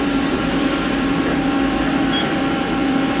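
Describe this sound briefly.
Mori Seiki SL-403CMC CNC lathe's spindle drive running with the chuck turning, a steady hum.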